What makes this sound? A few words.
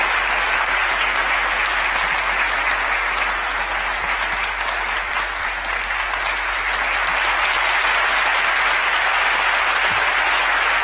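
audience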